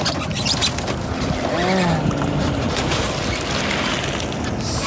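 Steady wash of wind and sea water around a small wooden outrigger fishing boat, with no speech.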